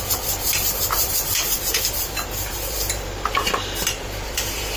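Metal fork beating eggs in a ceramic bowl, clicking and scraping against the bowl in an irregular run of light taps, a few every second.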